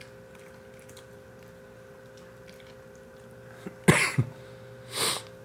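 A Welsh corgi sneezes sharply with its nose to the floor while licking up treat crumbs, followed about a second later by a breathy snort. A faint steady hum underneath.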